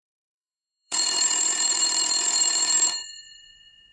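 An electric bell rings steadily for about two seconds, starting about a second in, then stops abruptly and its ringing tones die away.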